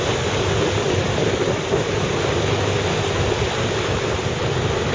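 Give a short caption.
Wind buffeting the microphone on a moving boat, over a steady wash of sea and boat noise.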